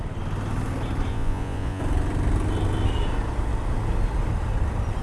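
Road vehicle on the move: a steady low rumble of engine and road noise, with a faint engine note that rises a little about two seconds in.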